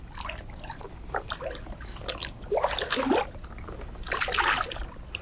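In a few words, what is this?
wading water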